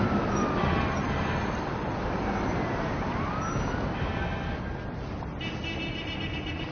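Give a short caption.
Steady city street traffic noise.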